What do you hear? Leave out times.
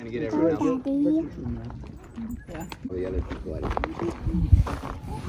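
Indistinct voices of people chatting, with wind rumbling and buffeting on the microphone.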